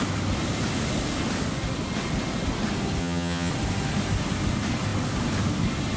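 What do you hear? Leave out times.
Heavy surf: big waves breaking and churning, a loud steady wash with a deep rumble underneath.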